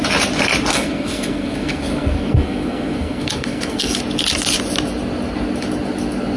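Small laminated cosmetic sample sachet crinkling as it is handled in the fingers, in two short bouts about half a second in and again around three and a half to four and a half seconds in, with a soft low thump about two and a half seconds in. A faint steady hum lies beneath.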